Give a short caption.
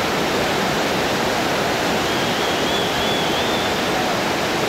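Whitewater rapids rushing loudly and steadily, a continuous roar of churning river water.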